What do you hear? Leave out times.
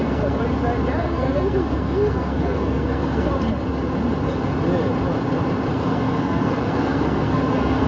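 City bus engine idling at the curb, a steady low hum under street traffic noise, with faint voices in the background.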